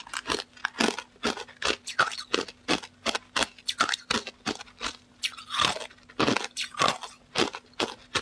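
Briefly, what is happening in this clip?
Hard ice cubes being bitten and chewed close to a clip-on microphone.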